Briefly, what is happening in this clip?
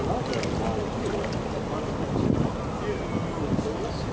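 Low, steady rumble of a slow-moving general cargo ship's engine, with wind buffeting the microphone in irregular gusts.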